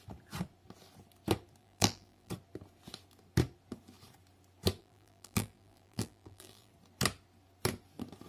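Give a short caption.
Clear slime mixed with sand being stretched, squeezed and folded by hand, giving sticky crackles and sharp popping clicks.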